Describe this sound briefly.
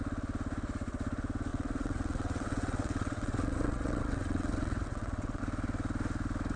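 Trail motorcycle engine running steadily at low revs as the bike rides along a muddy, rutted lane.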